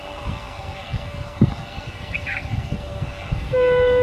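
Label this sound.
train horn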